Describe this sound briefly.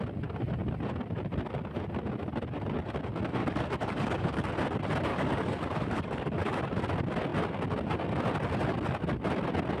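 Wind rushing in through the open window of a moving bus and buffeting the microphone, with road noise underneath.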